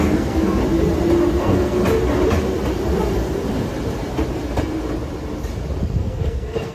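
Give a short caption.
Hakone Tozan Railway electric train running, heard on board: a steady rumble with a faint motor hum and a few wheel clicks.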